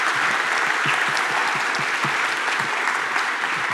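Audience applauding at a steady level, a dense mass of many people's claps.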